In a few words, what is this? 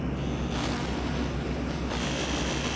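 stylus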